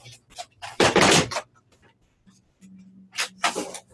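A plastic sliding paper trimmer being handled on a wooden tabletop: a burst of knocks and rattling about a second in as it is set down, and another near the end as paper is lined up in it.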